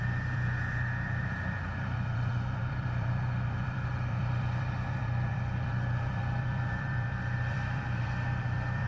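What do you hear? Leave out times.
Case IH 2366 combine harvesting soybeans: the diesel engine and threshing machinery run steadily under load, a deep even drone with a steady high whine above it.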